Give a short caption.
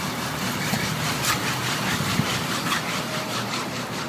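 Steady running noise of a chairlift ride.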